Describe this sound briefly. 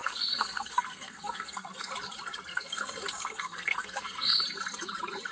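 River water flowing with a steady rushing sound.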